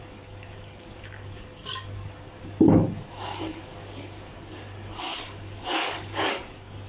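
Marsala trickling from a bottle into flour, then a single loud thump about three seconds in as the glass bottle is set down on the wooden pastry board. Hands then rub and squish the flour and wet dough in a run of soft rustles.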